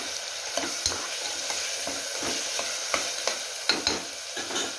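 Tomatoes and onions sizzling in oil in a pressure cooker while a metal ladle stirs them, scraping and knocking against the pot with a dozen or so irregular strokes; the sharpest knocks come about four seconds in.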